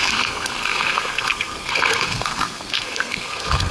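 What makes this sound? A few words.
water splashing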